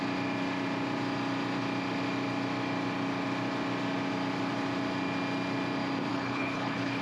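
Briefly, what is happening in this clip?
Stationary diesel engine powering a sawmill, running steadily.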